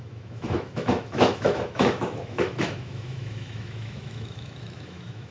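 A rapid run of about eight short, loud vocal bursts, from about half a second in to about three seconds in, over a steady low hum.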